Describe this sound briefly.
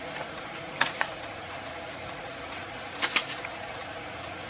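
Small sharp clicks and ticks from handling a circuit board, as resistor leads are pushed into the printed circuit board of an LED chaser kit, scattered singly and in quick clusters over a faint steady hum.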